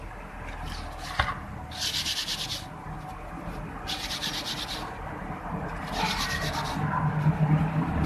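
Fresh cucumber leaves being rubbed and crushed between the palms by hand to prepare them for cooking, heard as three spells of quick, dry rustling. A single light click comes about a second in.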